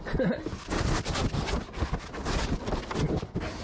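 Handling noise: rustling and scraping of a cardboard box, with a quick run of small knocks and clatter as a small CRT television is lifted out and carried.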